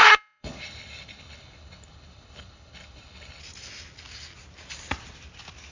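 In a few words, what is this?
paper pages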